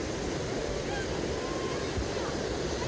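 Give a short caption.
Steady wash of surf breaking on a sandy beach, with wind rumbling on the microphone and a few brief low thumps.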